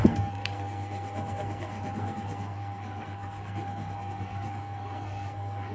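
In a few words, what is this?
pencil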